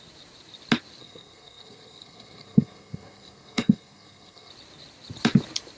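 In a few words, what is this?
mouse click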